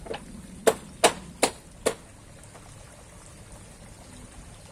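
A freshly caught carp thrashing in an angler's hands, its body and tail slapping about twice a second in a run of five sharp slaps that stop about two seconds in.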